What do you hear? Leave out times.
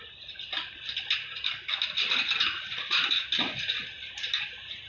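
Ringneck parakeets giving harsh, repeated squawks, mixed with sharp clinks and rattles from the wire cage as a bird is handled.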